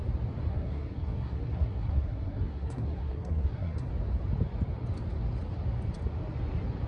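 Steady low rumble of city street traffic, with a few faint, short high ticks scattered through it.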